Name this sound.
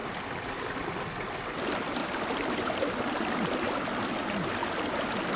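stream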